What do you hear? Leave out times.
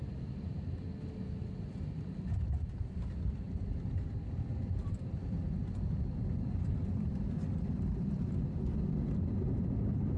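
Cabin sound of an Airbus A319 landing.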